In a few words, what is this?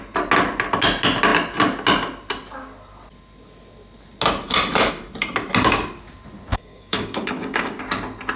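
burner caps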